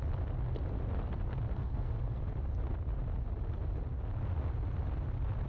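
Wind buffeting the microphone: a steady low rumble with a rushing noise over it.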